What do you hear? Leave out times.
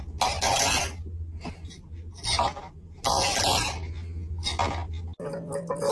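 A cat pawing a stainless steel bowl across a wooden floor: the metal bowl scrapes and knocks in about ten short bursts.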